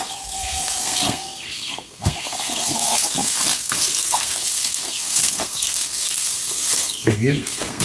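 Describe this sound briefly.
Dry chopped sugarcane and grass forage rustling and crackling as it is tossed and mixed by hand, in irregular handfuls.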